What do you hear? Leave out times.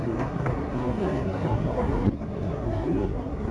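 New York City subway 7 train running on elevated track, heard from inside the car: a steady rumble of wheels on the rails.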